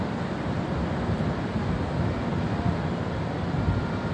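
Steady low rumble and hum of a KTM Komuter Class 92 electric train standing at the platform with its doors open.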